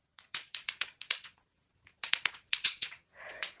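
Wooden Jacob's ladder toy, flat blocks joined by ribbons, flipping down the chain. It makes a quick run of light wooden clacks about half a second in and a second run about two seconds in.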